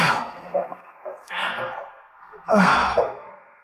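A woman heaving three loud, breathy sighs, each about a second or so apart; in the first and last her voice falls in pitch as she breathes out.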